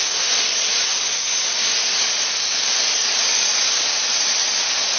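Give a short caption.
Gravity-feed spray gun hissing steadily with compressed air as it sprays high-build primer.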